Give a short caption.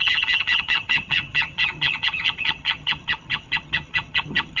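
Pale-legged horneros calling during a squabble between two birds.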